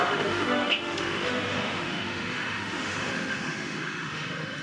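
A motor vehicle's engine running close by, steady and slowly fading, with a little talk in the first second.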